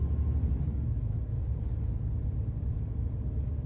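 Scania K340EB4 coach's diesel engine and road rumble heard from inside the passenger cabin while the coach is under way, a steady, loud low drone.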